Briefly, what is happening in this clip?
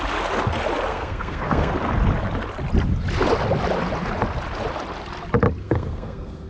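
Kayak paddling.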